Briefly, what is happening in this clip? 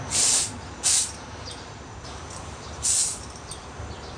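A few short hisses of air at a bicycle tyre valve as a pump hose and gauge are worked onto it.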